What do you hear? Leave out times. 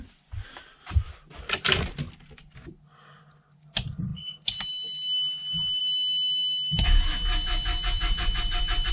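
A few knocks and footsteps.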